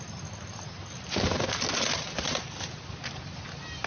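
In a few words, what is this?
bird wings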